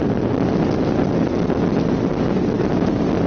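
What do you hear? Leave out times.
Cabin noise of a Boeing 737-800 on its take-off run: its CFM56 jet engines and the rush of air, a loud, steady noise that holds without a break.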